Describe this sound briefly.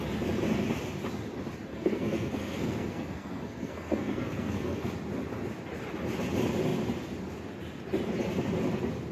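CSX freight train of tank cars rolling past, wheels clicking over the rail joints.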